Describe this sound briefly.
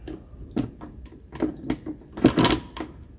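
Gear cluster and shaft from a 1967 Gravely 430 transmission clinking as they are handled and slid: a string of short metallic clicks and knocks.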